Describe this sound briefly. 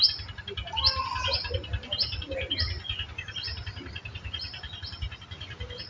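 Small birds chirping.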